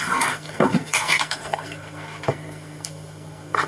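Serving spoon scraping and knocking in a stainless steel saucepan of mince as it is spooned onto a plate, with a few sharp clinks: several around a second in, one midway and one near the end.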